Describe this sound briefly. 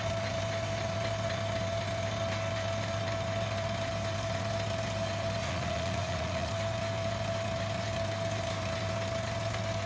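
Crawler-mounted down-the-hole (DTH) drilling rig drilling into rock, a steady, loud mechanical noise with a constant high whine that holds throughout.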